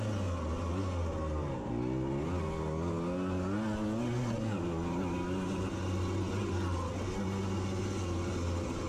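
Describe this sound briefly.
Small two-stroke moped engine running hard, heard from on board. Its revs drop away and climb again several times as the rider backs off and opens the throttle through the turns.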